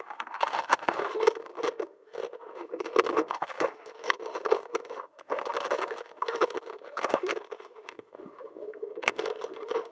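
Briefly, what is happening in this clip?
Water splashing and sloshing around a waterproof action-camera housing at the surface beside a fishing boat's hull, with frequent sharp knocks and scrapes.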